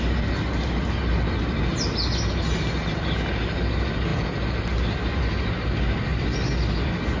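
Steady low outdoor background rumble, with a couple of faint high chirps about one and a half seconds in.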